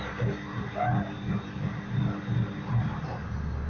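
Teaspoon faintly scraping and tapping fine ground coffee into a small aluminium coffee capsule, over a steady low hum. A brief high squeak comes about a second in.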